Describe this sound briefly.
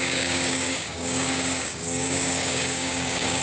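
Husqvarna 542RBS backpack brush cutter's two-stroke engine running at high speed, its 2.2 mm round nylon line whirring as it cuts grass.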